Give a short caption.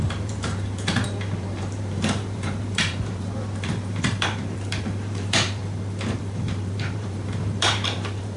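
Small dog gnawing a hard chew bone.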